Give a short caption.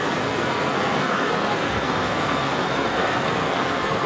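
Steady, loud noise inside a helicopter cabin in flight, with a faint high whine running through it.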